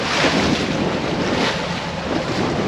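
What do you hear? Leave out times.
Boat running across choppy water.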